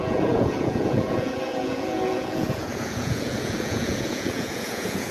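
Multi-chime air horn of a BNSF freight locomotive sounding a chord: one blast about a second in that lasts over a second, then another starting near the end.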